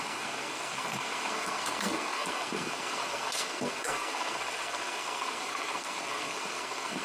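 Steady background noise, with a few light clicks and taps about halfway through.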